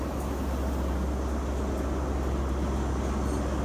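Class 43 HST power car rolling slowly past at close range as the train comes to a stop: its diesel engine gives a steady low drone under a constant rush of train noise.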